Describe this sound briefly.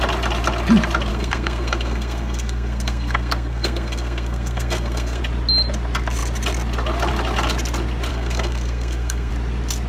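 Computerized electric sewing machine stitching a seam.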